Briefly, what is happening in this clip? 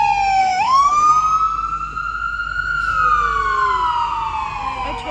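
Emergency vehicle sirens wailing in slow rising-and-falling sweeps.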